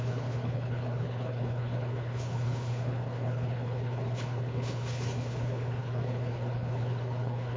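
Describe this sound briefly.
A steady low hum of a kitchen machine runs throughout.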